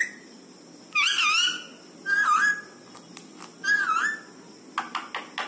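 Rose-ringed parakeet (Indian ringneck) giving a few whistled calls that bend in pitch, then a quick run of short sharp chirps near the end.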